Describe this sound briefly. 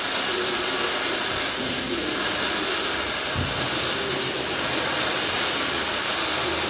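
MIG welding arc running a continuous weld along a steel I-beam, a steady hiss that carries on without a break.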